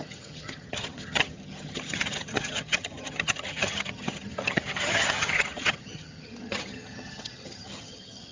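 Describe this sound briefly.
Raw chicken pieces sizzling and crackling as they fry in hot oil with shallots and dried red chillies in an aluminium pot over a wood fire.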